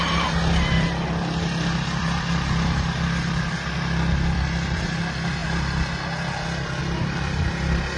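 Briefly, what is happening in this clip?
Rear-tine garden tiller's engine running steadily under load as the tines churn through the soil.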